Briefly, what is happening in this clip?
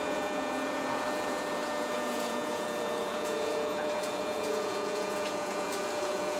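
A JR 201-series thyristor-chopper electric train heard from inside the car as it brakes into a station. Its motor whine falls steadily in pitch as the train slows, over the rumble of wheels on rail, and the sound grows quieter toward a stop.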